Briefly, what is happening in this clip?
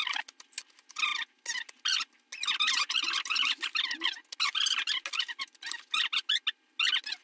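A hand tool scraping and cutting the plastic heel protector of a ski boot, trimming off its protruding edges: irregular short squeaky scraping strokes mixed with clicks.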